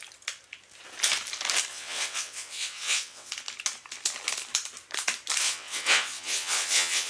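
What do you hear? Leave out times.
Plastic packaging crinkling and crackling as it is handled and opened by hand.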